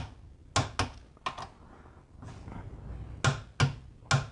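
Click-type torque wrench clicking off as bolts are torqued to 44 foot-pounds: sharp metallic clicks, mostly in quick pairs, about half a dozen times.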